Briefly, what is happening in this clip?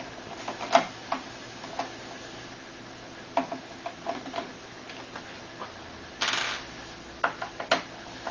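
Hex screwdriver undoing small screws from a Bang & Olufsen Beosound 3000's surround, with scattered light clicks and ticks of metal on metal and plastic.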